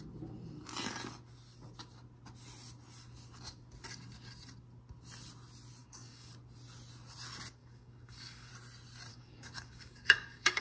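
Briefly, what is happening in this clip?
Clear adhesive contact paper being handled and peeled from its backing, with on-and-off crinkling and rustling of the plastic film and a few sharp clicks.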